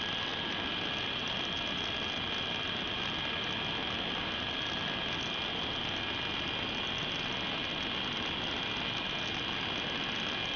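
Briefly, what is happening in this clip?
Helicopter in low flight heard from inside the cabin: a loud, steady high turbine whine over a dense, even rush of rotor and airflow.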